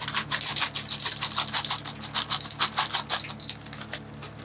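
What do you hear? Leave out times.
Plastic snack bag crinkling and tearing as it is opened and handled, in irregular bursts of crackle, over a low steady hum.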